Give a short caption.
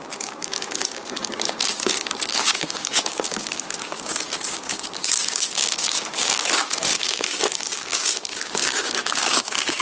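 Thin plastic shrink wrap being torn off a cardboard box and crumpled by hand.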